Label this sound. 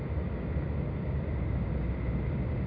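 boat engine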